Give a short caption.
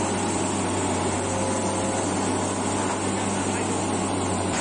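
Railway track tamping machine running loud and steady, its engine and hydraulics giving a constant low hum.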